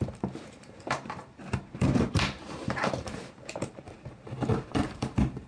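Cardboard shipping box being handled while its packing tape is scraped and picked at: a string of irregular scratches, taps and knocks on the cardboard.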